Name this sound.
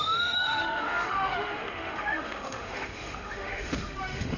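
players shouting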